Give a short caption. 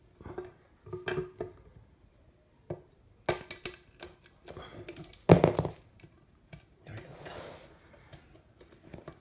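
Irregular metal clicks, clinks and scrapes of pliers gripping and twisting a seized fuse holder cap on a step-down transformer's steel case.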